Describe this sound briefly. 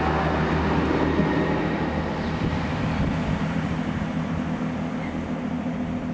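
A diesel multiple unit's engines.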